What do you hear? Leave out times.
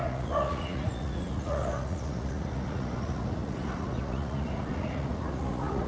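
A dog barking in the distance, a few short barks at irregular intervals, over a steady low rumble.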